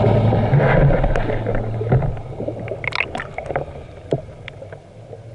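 Underwater rushing and bubbling fading out, then scattered small bubble pops and clicks that thin out to quiet, over a faint steady low hum.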